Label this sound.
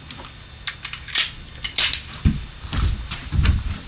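gunshot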